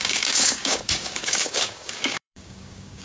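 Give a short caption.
Hands stretching, pulling and kneading thick slime in a glass container, making a dense run of sticky crackles and pops.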